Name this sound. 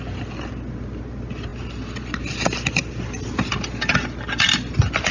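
paper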